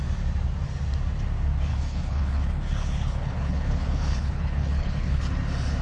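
Heavy truck diesel engine idling: a steady, even low rumble.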